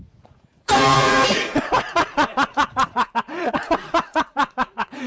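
Hand-held canned air horn giving one loud blast about half a second in, lasting about half a second, followed by a run of laughter.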